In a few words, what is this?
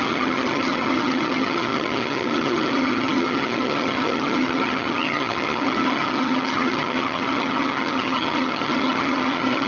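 machine drone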